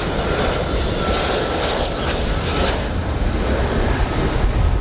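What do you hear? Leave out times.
Boeing 757's twin Rolls-Royce RB211 turbofans on final approach with the gear down.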